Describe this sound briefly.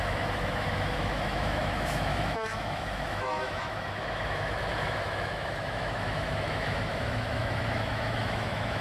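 Big-rig diesel trucks driving past one after another, their engines running with a steady low rumble.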